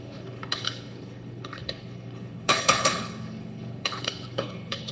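Metal spoon clinking and scraping against a glass bowl as chopped onion and carrot are tapped out into a stainless steel pot: a few scattered clinks, then a loud cluster about three seconds in and another shorter run near the end.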